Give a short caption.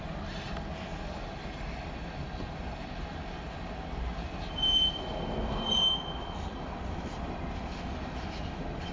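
Freight train of hopper and tank cars rolling past.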